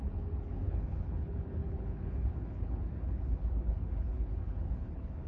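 Scania truck's diesel engine and road noise heard from inside the cab while driving at low city speed, a steady rumble.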